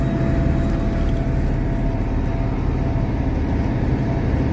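John Deere 8650 tractor's diesel engine running steadily under way, heard from inside the cab, with a thin steady whine over the low drone.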